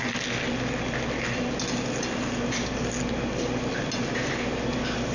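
A person chewing a bite of a toasted peanut butter and bacon sandwich: scattered faint crunches and mouth clicks over a steady low hum.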